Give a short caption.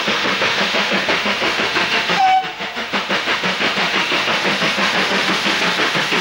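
GWR 2-8-0 tank locomotive 5224 passing close by.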